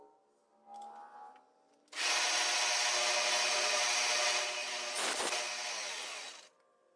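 Milling machine end mill cutting a small metal door blank, the hinge bosses of a miniature shaper's side door: a steady cutting noise with a whine through it starts about two seconds in, gets sharper briefly near the middle, and stops about six and a half seconds in.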